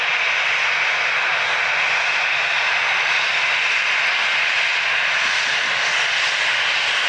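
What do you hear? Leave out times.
Airbus A321's twin jet engines running as it taxis onto the runway.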